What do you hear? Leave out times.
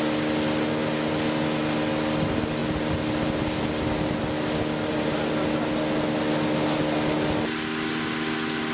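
Yamaha 9.9 GMHS two-stroke outboard motor running steadily at constant speed.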